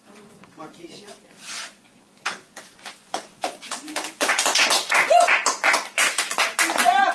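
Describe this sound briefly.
A small group clapping.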